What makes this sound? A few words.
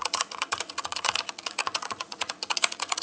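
mechanical keyboard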